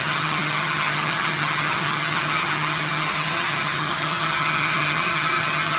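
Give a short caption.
A few knocks from handling.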